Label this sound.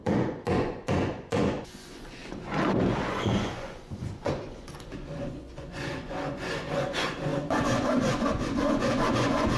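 woodworking tools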